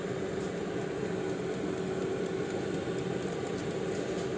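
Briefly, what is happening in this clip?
Tower 4.3 litre air fryer running, its fan whirring with a steady hum while it heats.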